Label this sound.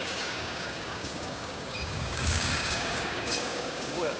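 hall ambience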